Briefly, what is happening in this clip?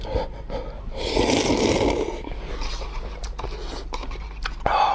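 Close-miked slurping and chewing of hot and sour noodles (suanla fen).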